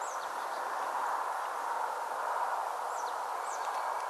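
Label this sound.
bird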